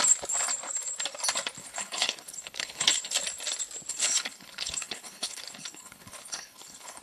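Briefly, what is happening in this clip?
Draft horse walking on a dirt woodland track while dragging a log: a dense run of clip-clopping, clinking harness and gear, and scraping and crackling from the load, growing fainter as the horse moves away.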